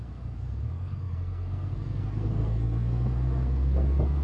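Engine of the open-sided vehicle being ridden in, running with a steady low drone that drops in pitch about a second in and then grows louder as it drives on.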